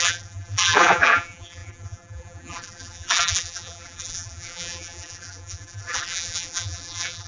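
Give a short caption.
Hands of green bananas being twisted and torn off the bunch's stalk by hand: about half a dozen short cracking, tearing sounds with quiet between them.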